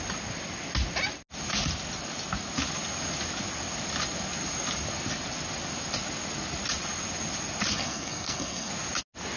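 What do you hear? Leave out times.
Insects chirring in a steady high drone.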